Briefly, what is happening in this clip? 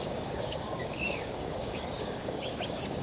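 Wetland ambience: a steady low hiss and rumble with scattered short, high chirps.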